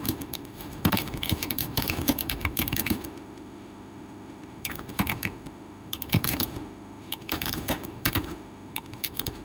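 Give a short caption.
Typing on a computer keyboard.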